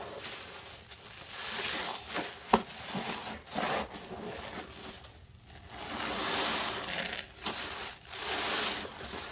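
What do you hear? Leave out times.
Soapy sponges squeezed and squished by gloved hands in a steel bowl of sudsy dish-soap water.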